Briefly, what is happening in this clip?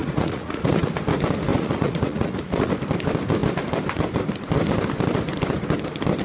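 Fireworks display: a dense, unbroken barrage of aerial firework bangs, the bursts overlapping one another with no pause.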